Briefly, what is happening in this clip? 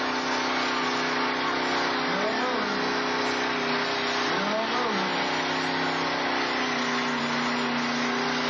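Pickup truck engine running at a steady, held pitch in a mud pit, over a constant hiss of noise.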